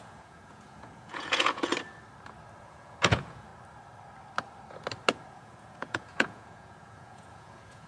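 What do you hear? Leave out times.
Knocks, clicks and rustling as gear is handled in the bed of a pickup with a camper shell.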